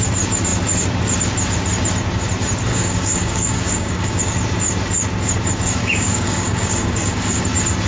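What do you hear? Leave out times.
Nestling birds begging.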